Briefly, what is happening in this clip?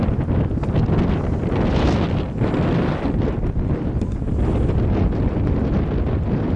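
Wind buffeting the camcorder's microphone.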